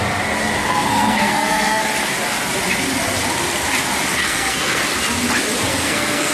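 Steady rush of water spraying from the fountain jets of a children's splash-play area.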